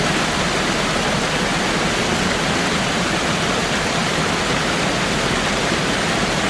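Waterfall rushing: a steady, even wash of falling water with no breaks or changes.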